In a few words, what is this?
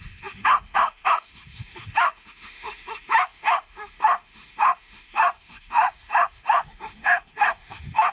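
dog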